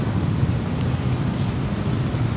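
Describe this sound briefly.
Woven bamboo hand fan waved over a charcoal satay grill: a steady rush of fanned air buffeting close to the microphone, with faint crackling from the grill.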